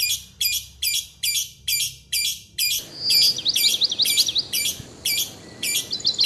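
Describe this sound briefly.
Masked lovebird chirping.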